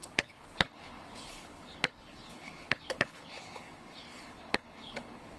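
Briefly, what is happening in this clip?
Rubber balls bouncing on a concrete sidewalk as two children dribble: about a dozen sharp, irregularly spaced bounces, some coming in quick pairs.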